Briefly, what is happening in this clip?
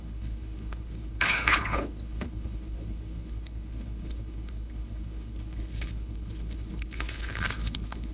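Plastic piping bag of clay crinkling as it is handled.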